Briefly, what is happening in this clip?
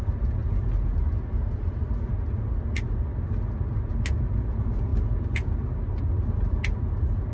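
Steady low rumble of road and engine noise inside a moving car's cabin.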